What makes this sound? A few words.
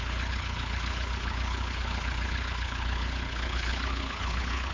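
skid steer engine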